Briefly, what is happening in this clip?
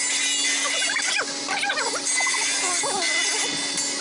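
Power saws cutting hardwood.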